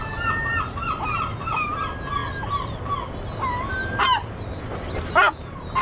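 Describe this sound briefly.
Gulls calling.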